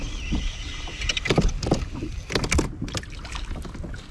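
Spinning reel being cranked as a small fish is brought up on a light rod, with scattered clicks and a few sharp knocks from the reel and rod handling. Under it is a steady low rumble of wind and water on the action-camera microphone.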